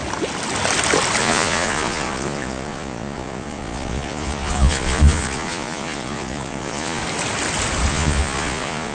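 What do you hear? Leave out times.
Rushing white water of the Niagara River rapids, a steady churning hiss that swells now and then. Wind buffets the microphone with a few low thumps.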